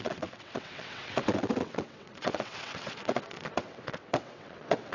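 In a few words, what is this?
firework cake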